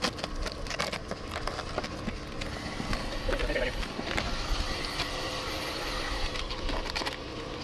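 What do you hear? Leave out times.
Electric heat gun running with a steady blower hum and several constant tones, used to warm protective film as it is peeled off car paint.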